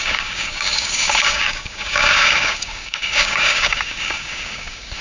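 Jacket fabric rustling and scuffing close to the microphone as the wearer handles a fish. The noise comes in uneven bursts, with a couple of sharp clicks.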